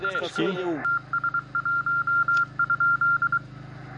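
Morse code (CW) from a 50 MHz amateur radio transceiver: a single high-pitched tone keyed in short and long beeps, dots and dashes, stopping about three and a half seconds in.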